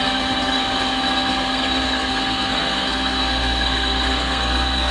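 Mini lathe running steadily: an even motor hum with a constant high whine.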